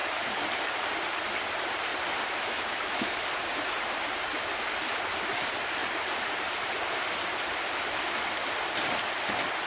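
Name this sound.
stream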